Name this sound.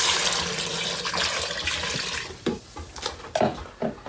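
liquid pouring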